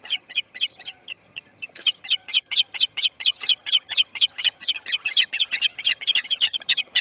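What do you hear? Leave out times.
Osprey alarm calling.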